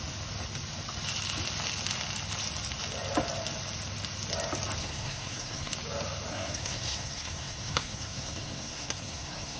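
Spinach and soya cutlets shallow-frying in hot oil in a pan: a steady sizzle with scattered small pops and crackles.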